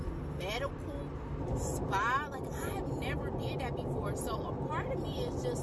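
A woman's voice speaking and exclaiming in short bursts, some rising sharply in pitch, over the steady low rumble of a car's road noise heard from inside the cabin.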